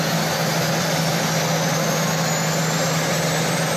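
Jet engine on a trailer-mounted test stand running steadily: an even rushing noise over a constant low hum, with a faint high whine slowly rising in pitch.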